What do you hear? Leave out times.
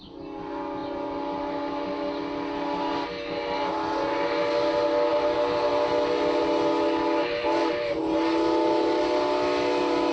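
Steam whistle of Norfolk & Western No. 475, a steam locomotive, sounding a long, loud, steady chord.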